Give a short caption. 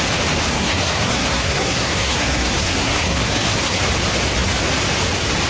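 Waterfall and the rocky stream below it rushing.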